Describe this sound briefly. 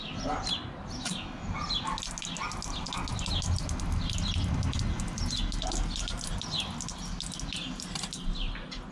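Small birds chirping again and again.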